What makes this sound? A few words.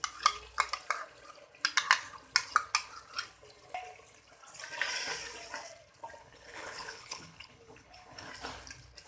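stirring pot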